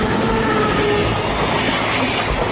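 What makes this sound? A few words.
train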